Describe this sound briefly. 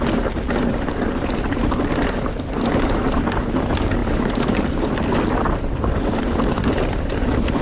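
Mountain bike riding fast down a rocky trail: a steady rush of wind over the microphone, tyre roar, and frequent knocks and rattles as the bike hits rocks.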